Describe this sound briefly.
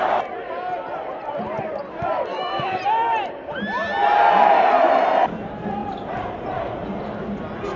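Game sound from a college basketball arena: crowd noise and voices with a basketball bouncing on the hardwood court, in short stretches that swell and cut off abruptly from one clip to the next.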